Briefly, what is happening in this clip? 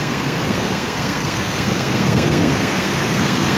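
Heavy rain pouring down in a thunderstorm, with thunder rumbling.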